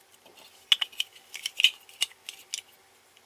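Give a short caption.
Plastic Play-Doh toy molds clicking and clacking as they are handled and modelling dough is pressed into them.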